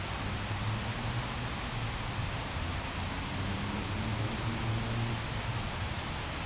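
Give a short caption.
Steady, even hiss of outdoor city ambience at night, with no distinct events.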